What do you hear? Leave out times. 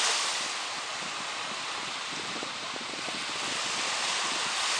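Small sea waves washing onto the beach, with wind on the microphone.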